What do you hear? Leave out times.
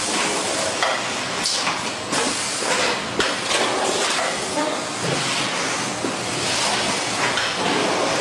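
Automatic open-mouth bagging machine filling a 25 kg bag: steady machinery noise with hissing and frequent clicks and knocks.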